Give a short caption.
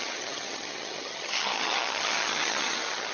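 Small waves breaking one after another on a shingle beach.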